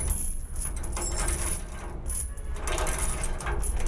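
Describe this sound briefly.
Half-inch steel lashing chains clinking and rattling as they are pulled and hooked over an excavator's track frames to lash it down, many short metallic clinks over a steady low rumble.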